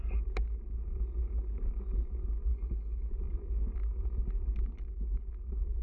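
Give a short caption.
Mountain bike riding fast over a dirt forest trail, heard through an action camera mounted on the bike or rider: a steady, heavy rumble of wind on the microphone and trail vibration, with scattered sharp clicks and rattles as the bike hits roots and bumps.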